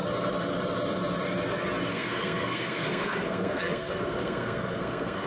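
Rev-air vacuum blow dryer running: a steady rush of air from its base unit's fan motor. A short word and a couple of brief handling sounds come near the middle.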